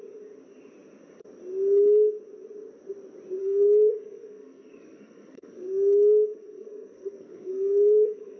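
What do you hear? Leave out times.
Emerald dove cooing.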